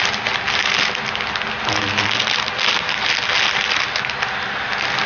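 Plastic shipping bag crinkling and rustling in a steady, irregular patter as it is handled and worked open.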